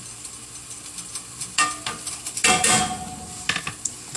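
A utensil knocking and scraping in a skillet as browning ground turkey is stirred: a few sharp knocks, some with a brief metallic ring, the loudest about two and a half seconds in.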